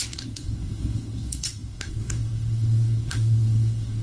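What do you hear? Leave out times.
Handling of toy packaging.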